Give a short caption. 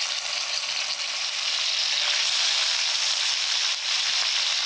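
Seasoned pork ribs sizzling in hot oil in a cast-iron pan.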